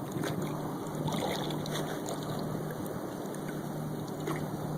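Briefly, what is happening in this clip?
Small waves lapping and splashing against a kayak's hull, with irregular soft slaps and trickles.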